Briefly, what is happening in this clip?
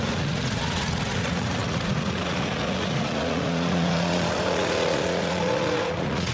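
Several race cars' engines running hard together, their pitch rising and falling over and over as the cars accelerate and lift off around the track.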